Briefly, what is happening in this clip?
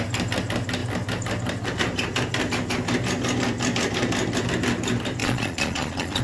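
Motor-driven meat grinder running steadily while crushing sticks of chalk: a constant low hum with a dense, rapid gritty crackle as the chalk is ground through the perforated plate.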